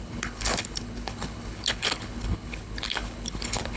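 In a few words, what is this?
slime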